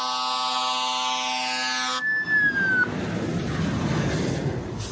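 A siren sweeping down and back up over a loud, steady horn tone. The horn cuts off sharply about two seconds in, and the siren winds down soon after, leaving a noisy stretch.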